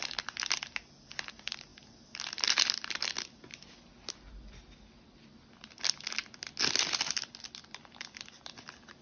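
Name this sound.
candy wrapper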